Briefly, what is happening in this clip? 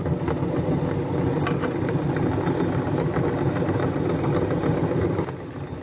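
Motor-driven meat grinder running, its auger crushing and extruding bars of soap through the cutting plate with a dense, steady mechanical grinding.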